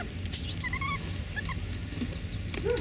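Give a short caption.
Many short, high-pitched animal calls, yelps and chirps that slide up and down.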